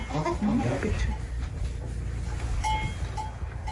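Goat kids bleating: a wavering call in the first second and a short, higher call about three seconds in.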